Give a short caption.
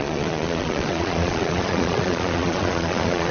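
Rushing water of a small mountain river, a steady full rush over rocks.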